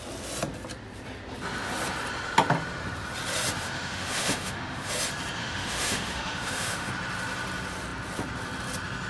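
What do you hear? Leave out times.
Scraping and rubbing at a Peugeot 206 1.4 diesel's intake manifold as thick, sludgy soot deposits, softened with petrol and clogging it badly, are cleaned out: irregular rasping strokes with occasional sharp knocks.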